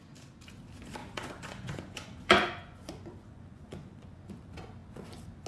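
A deck of tarot cards being shuffled by hand: a run of soft card clicks and taps, with one much louder snap about two seconds in.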